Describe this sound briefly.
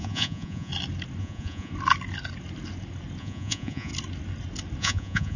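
Crisp crunches of pani puri shells being bitten and chewed.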